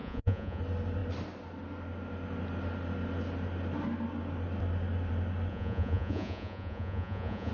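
Steady drone of factory machinery: a low hum with a noisy hiss over it, cut off for an instant just after the start, with a couple of faint airy swooshes later on.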